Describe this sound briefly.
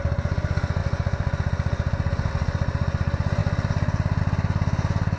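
Earthquake Victory rear-tine tiller's small four-stroke engine running steadily at part throttle, with an even rapid putter, while its rear tines churn into grass turf.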